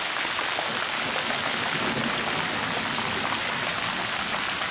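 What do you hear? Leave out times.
Flash-flood water rushing down a paved street in a steady hiss.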